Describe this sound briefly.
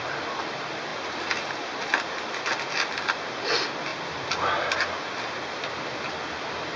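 A man eating with a wooden spoon from a metal plate: a run of light clicks and scrapes of the spoon on the plate mid-way.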